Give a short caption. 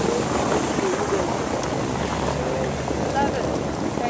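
Steady rushing noise of skiing downhill: skis sliding over snow and wind on the microphone, with faint voices of other skiers in the background.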